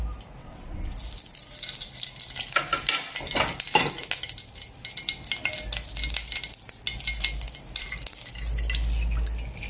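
Hot cooking oil, full of bits of seasoning, sizzling and crackling in a black cast-iron pot, starting about a second in. A few light metal clinks from a pot lid or utensils sound along with it.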